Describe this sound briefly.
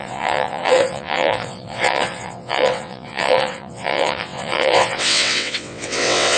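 Close-miked eating of a white chalky substance.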